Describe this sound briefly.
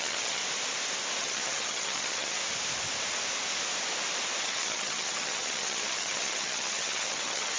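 Waterfall pouring steadily: a constant, unbroken rush of falling water.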